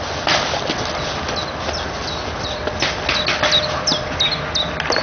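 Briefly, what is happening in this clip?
Scattered sharp pops of paintball markers firing, a few of them loud.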